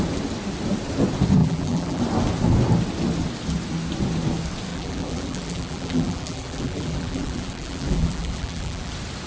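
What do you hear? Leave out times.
Thunderstorm.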